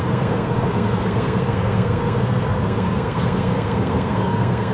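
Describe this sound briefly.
Steady engine and tyre noise of a car driving through a road tunnel, heard from inside the cabin: an even, unchanging low hum with road roar.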